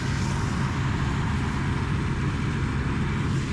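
Massey Ferguson 86 combine harvester running at a steady pace: a constant low engine drone under an even rush of threshing and fan noise.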